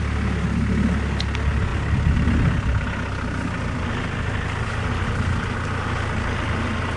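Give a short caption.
Land Rover Discovery's 200Tdi 2.5-litre four-cylinder turbodiesel running at low revs as the vehicle crawls along, its revs shifting slightly a couple of times.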